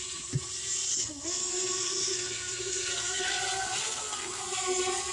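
Quadcopter drone's propellers whining at a hover, a cluster of steady tones over a hiss, dipping briefly in pitch about a second in and then holding steady.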